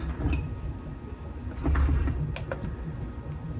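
A few scattered clicks from a laptop being operated by hand, with a soft low thump about two seconds in.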